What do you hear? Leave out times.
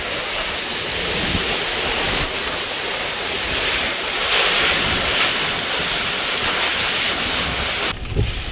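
Hurricane-force wind and driving rain near the eyewall of Category 4 Hurricane Laura, with wind buffeting the microphone.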